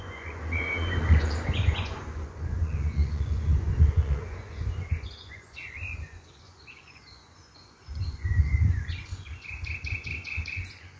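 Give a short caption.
Small birds chirping and calling throughout.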